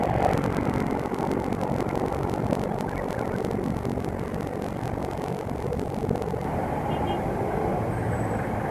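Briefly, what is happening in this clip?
Motorcycle engine and road noise picked up by a camera mounted on the bike while riding through city traffic.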